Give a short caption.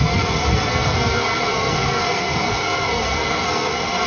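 Electric blower fan pushing air into a homemade wood gasifier, running with a steady whirring hiss and several constant hum tones.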